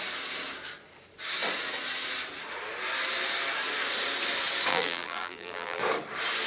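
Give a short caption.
Small electric motors and plastic gearboxes of wired-remote toy Pegaso lorries whirring as they drive across a tile floor.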